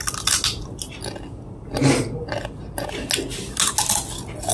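Person biting and chewing a hard piece of clay in the mouth, with irregular sharp crunches that come thickest about three to four seconds in.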